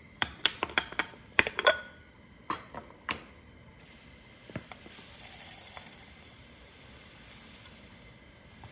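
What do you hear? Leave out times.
Kitchen handling sounds.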